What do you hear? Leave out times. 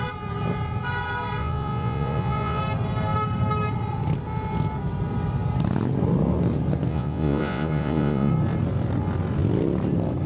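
Harley-Davidson V-twin motorcycle engines rumble as a stream of bikes rides past.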